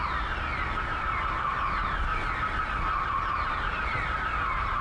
Poznan, balcony - annoyed house
a burglar alarm blasting all morning long in one of the houses in the Marysienki housing estate. (sony d50)